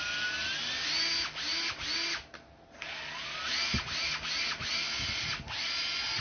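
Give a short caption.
Hitachi 12V cordless driver-drill motor run by its variable-speed trigger.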